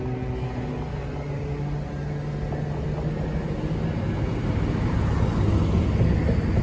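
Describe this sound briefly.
Arriva Siemens Desiro diesel multiple unit approaching and passing: a steady low engine hum with rumbling wheels on the rails, growing louder as it comes close.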